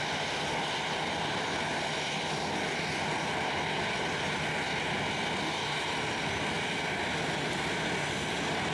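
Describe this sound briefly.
Airbus A320's twin jet engines running at taxi power: a loud, steady engine noise.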